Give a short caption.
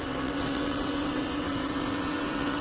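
Open-cockpit sports-prototype race car's engine, heard onboard, running hard at high revs with a fairly steady pitch.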